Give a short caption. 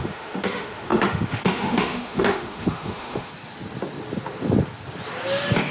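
Irregular sharp wooden knocks and taps as pine slats are knocked down into the glued mortises of a table base.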